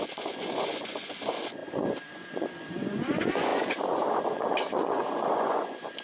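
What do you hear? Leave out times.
Electric arc welding on a steel column: a steady crackling hiss from the arc.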